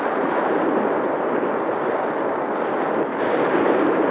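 Steady rush of air over the onboard camera's microphone on an XK A1200 RC glider in flight: an even, unbroken noise with no distinct whine or knock.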